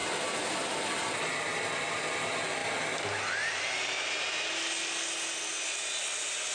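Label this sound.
mitre saw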